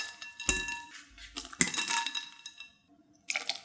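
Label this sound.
boiling water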